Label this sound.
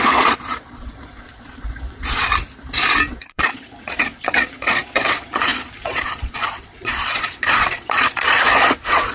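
hand tool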